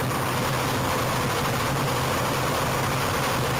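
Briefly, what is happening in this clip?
Loud, steady rumble of a downhill gravity cart (cariolo) on ball-bearing wheels rolling fast over coarse asphalt, heard from on board the cart. The pitch holds steady with no rise and fall through the bend.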